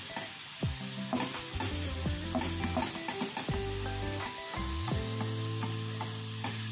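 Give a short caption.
Shredded cabbage and carrot sizzling in a frying pan while being stir-fried with a wooden spatula, with a steady hiss of frying and frequent quick scrapes and taps of the spatula against the pan.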